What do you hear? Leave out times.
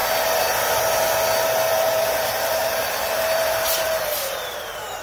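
Electric balloon inflator running with a steady hum and rush of air as it fills a large balloon.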